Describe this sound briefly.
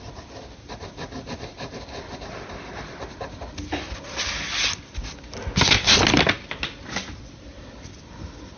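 Black felt-tip pen scratching on paper in short strokes as lines are drawn.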